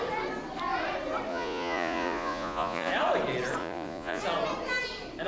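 A crowd of young children talking over one another in a large hall, a constant jumble of overlapping voices.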